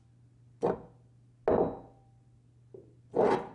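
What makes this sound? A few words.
knocks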